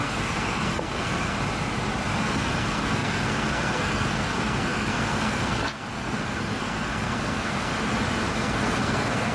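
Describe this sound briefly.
City street traffic: vehicle engines running with road noise.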